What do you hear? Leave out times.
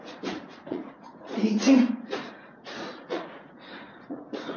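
A person doing burpees on a carpeted floor.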